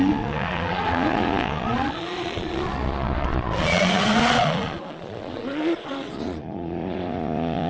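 Drift-car engines revving up and down with tyres screeching, in several short cuts that change abruptly. The loudest screech comes about three and a half seconds in. Near the end an engine revs up steadily.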